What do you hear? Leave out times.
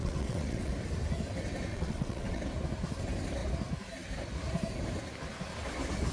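BNSF diesel freight locomotives approach and pass at about 50 mph with their engines rumbling.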